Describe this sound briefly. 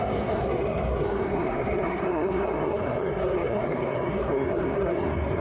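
All-electric Mosquito ultralight helicopter prototype running: steady electric-motor whine over rotor noise. The whine drifts slowly down in pitch, and the sound eases off a little.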